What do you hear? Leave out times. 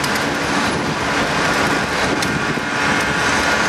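Street traffic and road noise heard from a bicycle riding through city streets: a steady rushing rumble with the hum of motor vehicles.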